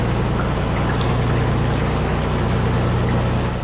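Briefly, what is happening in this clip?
Narrowboat engine running steadily at cruising revs, a low even throb, with the wash of water under the boat.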